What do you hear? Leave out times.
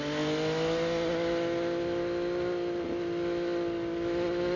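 2022 MV Agusta Dragster 800 RR's three-cylinder engine running through a Fresco Trio Corse exhaust fitted with its dB killer, heard from the rider's seat while riding.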